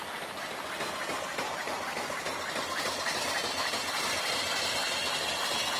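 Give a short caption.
Twin-cylinder steam engine, 3-inch bore and 3-inch stroke, running steadily under steam, with a fast even patter of exhaust beats and valve-gear knocks.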